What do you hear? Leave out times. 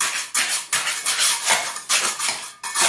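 Steel trowel scraping and smoothing fresh concrete mix into a patch in a slab floor, in quick repeated gritty strokes.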